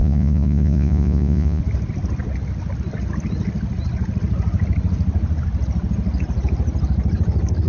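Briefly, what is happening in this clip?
Distant helicopter.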